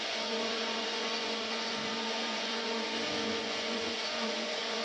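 3-axis CNC router carving wood: the steady whine of the high-speed spindle over the hiss of the bit cutting. Its tones break off and come back every second or so as the cut goes on.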